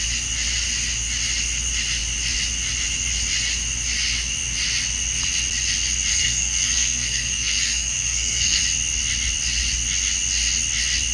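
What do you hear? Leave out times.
A chorus of night insects chirping without a break at two high pitches, a fast pulsing trill, over a low steady hum.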